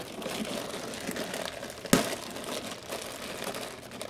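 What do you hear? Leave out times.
Thin plastic bag crinkling and rustling as hands handle and pull at it.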